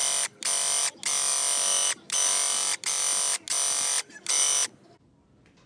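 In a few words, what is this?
paint sprayer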